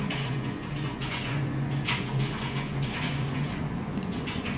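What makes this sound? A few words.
clicks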